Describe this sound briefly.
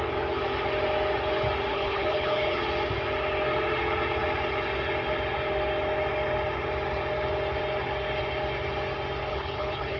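New Holland 8060 combine harvester running steadily while harvesting rice, a continuous engine drone with a steady mechanical whine from the threshing machinery.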